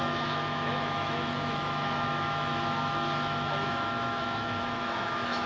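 A fire engine's pump running steadily as a high-pressure hose sprays water, giving a drone of several held tones over a broad hiss. A lower hum under it stops about four and a half seconds in.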